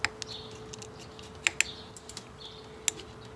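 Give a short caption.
Small precision screwdriver turning a terminal screw in the plastic base of a Ring spotlight camera: a scatter of sharp, irregular clicks and ticks as the driver tip and screw catch and turn.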